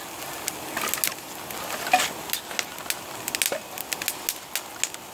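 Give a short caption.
Wood fire of kindling and small dry sticks crackling.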